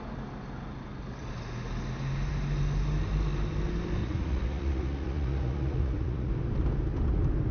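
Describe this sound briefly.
Car driving along a city street.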